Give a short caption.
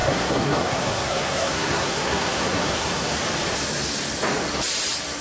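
Sawmill profiling line running: a squared log cant moving on a powered roller conveyor while rotating cutter heads mill its sides.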